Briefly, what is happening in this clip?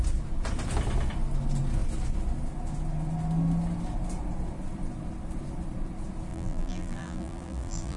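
Cabin sound of a Solaris Trollino II 15 AC trolleybus on the move.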